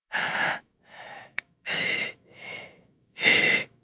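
A person's laboured, wheezing breathing, staged as the dying breaths of an old man. Three loud, raspy breaths alternate with quieter ones in a slow, uneven rhythm, with a short click after the first pair.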